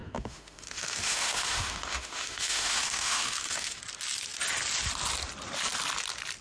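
Dry leaves and brush rustling and crunching underfoot, in an irregular run with a few sharp snaps, starting about half a second in.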